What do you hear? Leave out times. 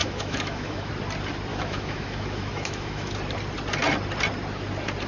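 Thin bamboo strips clicking and rattling irregularly as they are threaded by hand through a woven basket, over a steady low hum.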